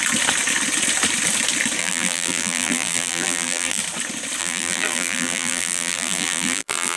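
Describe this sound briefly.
Small forest stream running steadily over rock.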